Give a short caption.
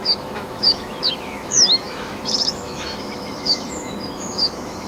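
Small birds singing.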